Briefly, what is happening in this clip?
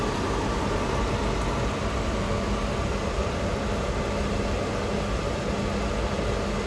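Automatic ramen-cooking machine running as it heats a bowl of noodles on its induction plate: a steady, even hum with a faint held tone.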